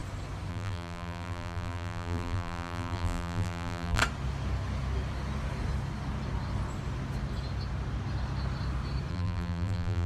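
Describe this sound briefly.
Steady engine hum and road rumble of a moving bus, heard from its upper deck.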